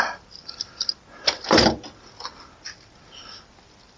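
Scattered light clinks and knocks of a metal bar clamp being taken off and set down on a wooden workbench while a straw broom is handled, with a louder knock about one and a half seconds in.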